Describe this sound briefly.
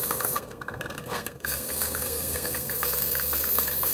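Aerosol spray-paint can spraying paint onto plywood.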